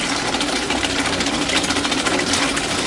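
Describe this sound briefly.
Homemade water-turbine generator running: a steady mechanical whir from the spinning washing-machine motor, mixed with water splashing down through the plastic bottles onto the turbine.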